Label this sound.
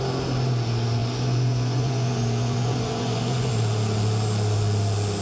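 tractor engine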